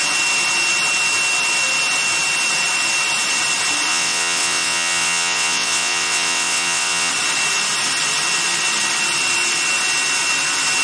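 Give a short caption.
Electric stand mixer running steadily, its motor whirring with a thin high whine on top, as the attachment beats a mixture in a stainless steel bowl.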